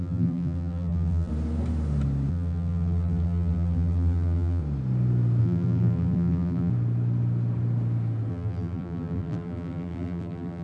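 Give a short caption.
Car engine and road noise while driving.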